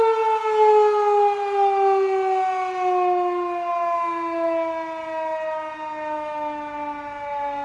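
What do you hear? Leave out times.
Federal Signal 2001-DC rotating outdoor warning siren sounding a steady single-pitch tone, the alert signal, that swells and fades as the horn turns.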